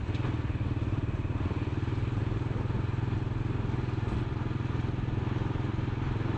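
Motorcycle engine running steadily while riding along a road.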